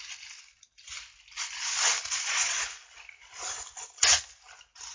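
Tissue paper crinkling and rustling in several bursts as it is pulled out and handled, with a sharp crackle about four seconds in.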